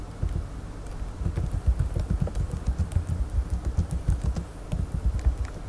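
Typing on a computer keyboard: a quick, irregular run of key clicks with dull thumps.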